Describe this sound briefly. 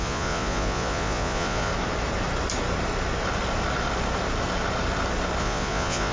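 Spring-loaded blood-glucose lancing device clicking.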